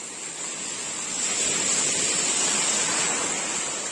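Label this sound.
surf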